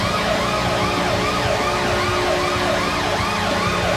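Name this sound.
siren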